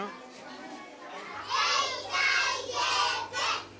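A roomful of young children calling out together in chorus, in loud rhythmic phrases, starting about one and a half seconds in over a steady low hum. Just before, a man's voice is heard briefly at the start.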